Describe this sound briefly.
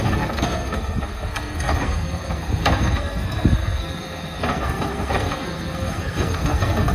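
Automated side-loader garbage truck working along the curb: its diesel engine runs steadily, with rising and falling whines as it revs to drive the lifting arm's hydraulics.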